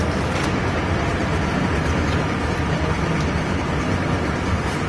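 Steady low rumbling background noise, engine-like, with an even hiss and a few faint clicks.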